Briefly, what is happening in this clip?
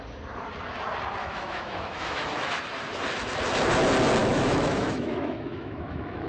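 Jet noise of the HAL Tejas fighter's single General Electric F404 afterburning turbofan as the jet makes low display passes, with a sweeping whoosh.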